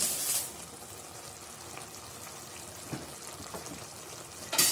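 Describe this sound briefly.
Scattered knocks and scrapes of metal cookware around an aluminium pressure cooker of biryani, over a faint steady hiss.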